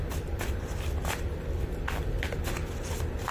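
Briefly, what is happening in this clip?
A deck of tarot cards being shuffled by hand: a faint, irregular patter of card flicks and taps, with a few sharper snaps.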